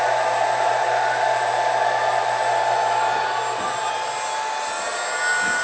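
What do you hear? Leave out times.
The Shark HD4 CNC router's 2 hp water-cooled spindle running under its inverter: a very quiet, steady whine with a hiss, like a little dental drill.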